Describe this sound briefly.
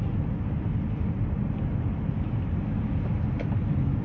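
Steady low road rumble of a car driving, heard from inside the cabin.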